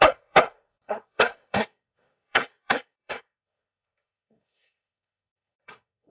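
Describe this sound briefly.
Ice cubes wrapped in a cloth being struck hard again and again to crush them for a cocktail.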